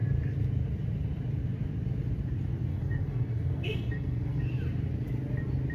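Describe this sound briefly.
Steady low background rumble of an outdoor exhibition ground.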